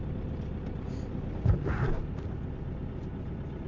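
Steady low rumble of a camper van driving, heard from inside the cabin: engine and tyre noise, with two short thumps about a second and three quarters and two seconds in.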